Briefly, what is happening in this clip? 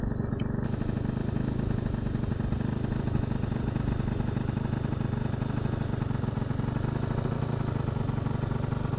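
Moped engine idling steadily with a low, even hum.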